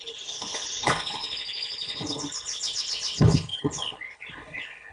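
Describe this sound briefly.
Electric stand mixer kneading dough.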